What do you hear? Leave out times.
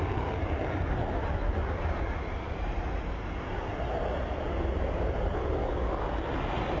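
F-16 fighter jet engines on the runway: a whining tone.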